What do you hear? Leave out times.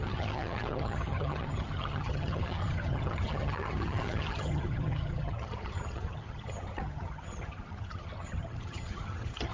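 A paddle dipping and pulling through calm canal water on a stand-up paddleboard, with irregular splashes and drips from the strokes.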